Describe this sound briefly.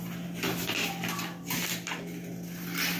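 Paper being handled and cut with scissors: a few soft, irregular rustles and snips, under a faint steady hum.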